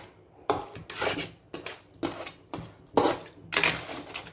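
A spatula scraping and clacking against a metal pan as crab pieces in gravy are stirred: a run of short strokes, roughly two a second.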